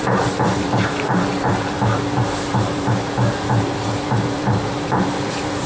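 Module nut being screwed tight by hand onto a Gama GDI spray gun, giving a regular light clicking, about three clicks a second, that stops a little after four and a half seconds in.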